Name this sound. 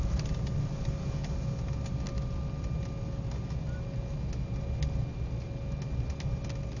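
airliner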